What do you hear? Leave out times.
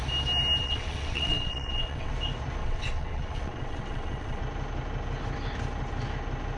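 Cummins ISBe 6.7-litre six-cylinder diesel of a VDL DB300 double-decker bus running with a steady low rumble.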